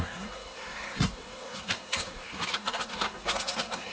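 Timber knocking against a wooden shed frame as a batten is fitted overhead: one sharp loud knock about a second in, a couple more knocks, then a quick run of light clicks. Short high animal calls sound in the background near the start.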